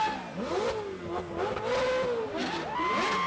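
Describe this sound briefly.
Several Novitec-tuned Ferrari supercar engines revved hard together, their pitches climbing and dropping in repeated overlapping sweeps.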